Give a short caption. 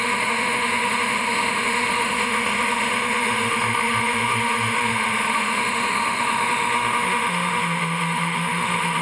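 Multirotor quadcopter's electric motors and propellers whining steadily, heard from the camera on board.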